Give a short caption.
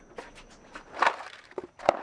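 Hands rummaging through a box of cardboard-mounted photo slides: scattered clicks and rustles of the mounts.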